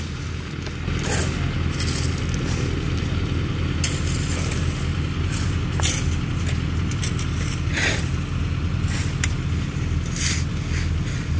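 Heavy diesel road-construction machinery running steadily, louder from about a second in, with repeated short scrapes over it, typical of tools working hot asphalt.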